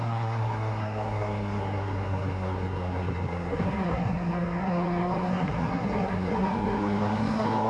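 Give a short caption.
Yamaha MT-09 motorcycle's inline three-cylinder engine under way.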